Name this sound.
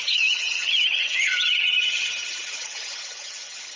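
bird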